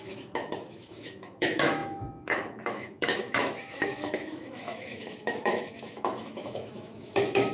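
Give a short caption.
A spoon stirring and scraping in a shallow stainless-steel pan, clinking against the metal again and again with a faint ring.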